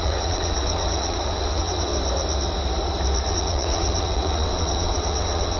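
Night insects chirping in a steady, high-pitched pulsing trill over a constant low city rumble.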